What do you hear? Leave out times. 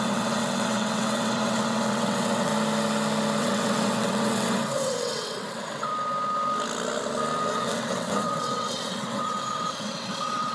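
Crawler bulldozer's diesel engine running steadily.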